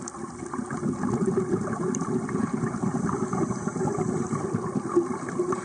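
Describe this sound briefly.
Underwater recording of scuba divers breathing.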